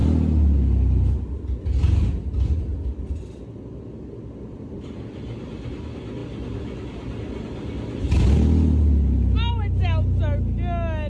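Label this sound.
car engine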